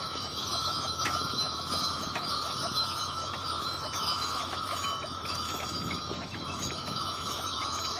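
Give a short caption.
Harness bells on a team of draft horses jingling steadily as they pull the wagon, over a constant low rumble of the ride on a packed-snow road.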